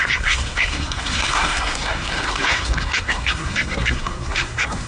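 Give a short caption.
A group of ducks quacking.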